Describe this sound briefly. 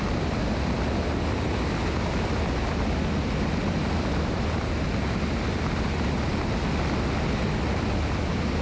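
Cessna 172 in steady flight heard from a wing-mounted camera: an unchanging drone of engine and propeller under a rush of wind noise.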